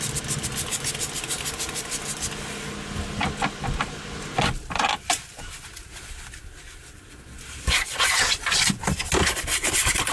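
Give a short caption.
Hand scrubbing and wiping on a semi truck sleeper cab's interior wall panel.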